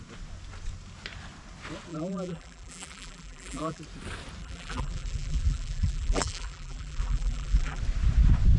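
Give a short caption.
Three golf tee shots, each a single sharp crack of a club face striking a teed golf ball.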